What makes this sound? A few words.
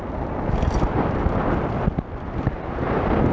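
mountain bike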